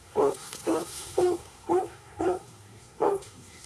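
A man imitating a dog barking with his voice, made to sound muffled as if from another room: about six short barks with gaps between them.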